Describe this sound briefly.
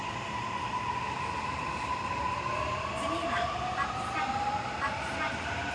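Toei Mita Line 6500-series train's traction motors heard from inside the car as it pulls away from a station. A steady whine gives way to several tones rising in pitch together as the train accelerates, over a growing rumble from the running gear.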